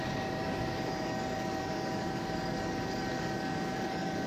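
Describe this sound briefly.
Helicopter engine and rotor noise heard from inside the cabin in flight: a loud, steady drone with a constant high whine over it.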